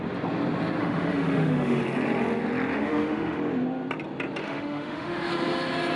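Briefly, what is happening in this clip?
Race car engines on the track at speed, several overlapping, their pitch repeatedly rising and falling through gear changes and passes.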